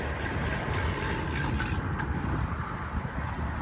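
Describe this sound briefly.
Steady rushing noise of a moving bicycle ride: wind on the microphone over a low rumble of road noise.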